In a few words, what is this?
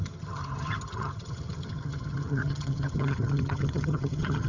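underwater noise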